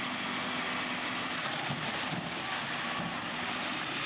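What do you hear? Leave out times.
Heavy diesel engines of a Caterpillar 992G wheel loader and a Caterpillar 777C haul truck running under load as they manoeuvre, the engine pitch shifting, with a high whine that rises and falls.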